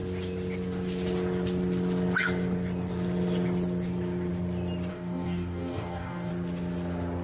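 A small dog gives one short, high whine that falls in pitch about two seconds in, over a steady low hum with a few faint taps.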